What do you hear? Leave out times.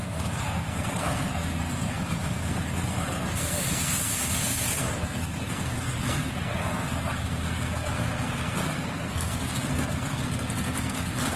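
A drag racing car's engine running loudly at the starting line.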